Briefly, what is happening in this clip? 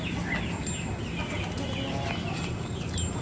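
Many short bird calls and chirps in the background, with a few sharp clinks as goat kids feeding from a steel bowl knock against the metal.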